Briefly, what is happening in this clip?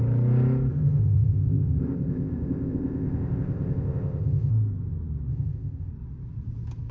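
Car engine running under load at fairly steady revs.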